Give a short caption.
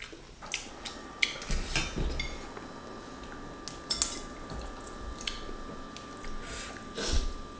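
Table eating sounds: scattered clicks and clinks of hands and a spoon against ceramic plates and bowls.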